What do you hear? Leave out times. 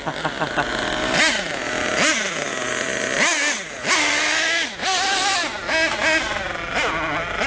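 Kyosho KE21 nitro engine in an MP9 buggy, fitted with a new exhaust.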